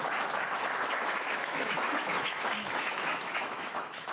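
Audience applauding, a room of people clapping steadily that stops near the end.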